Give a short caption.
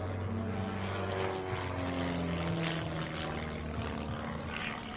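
Pitts aerobatic biplane's piston engine and propeller during an aerobatic manoeuvre overhead.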